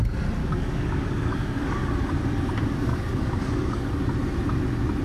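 A single sharp plastic click about a quarter second in as the sun visor with its vanity mirror is put away, then the steady low rumble of the 2012 Audi Q5's 3.2-litre V6 idling, heard from inside the cabin.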